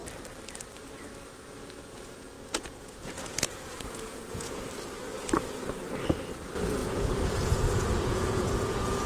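Honey bees buzzing around an open hive in a steady hum that grows louder about six and a half seconds in. A few sharp knocks come from the wooden hive boxes and frames as they are handled.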